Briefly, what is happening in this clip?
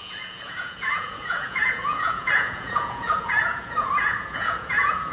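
Rainforest ambience.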